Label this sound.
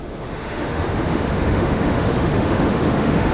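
whale breach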